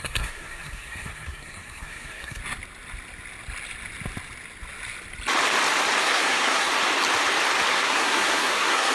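Shallow river water sloshing and splashing right at the microphone, with low uneven knocks, as the river is waded. About five seconds in it changes suddenly to the steady rush of the river running over a gravel riffle.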